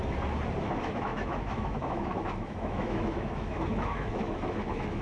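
Maeklong line train running slowly on old, poorly maintained track: a steady low rumble of wheels on rail, broken by scattered knocks and clatter.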